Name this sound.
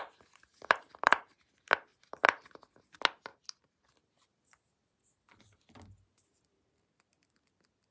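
fidget toy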